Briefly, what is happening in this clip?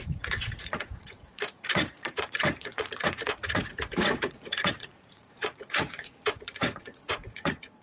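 A steel hydraulic floor jack being worked under a car: a quick, uneven run of metallic clicks and clanks, with a few dull thumps.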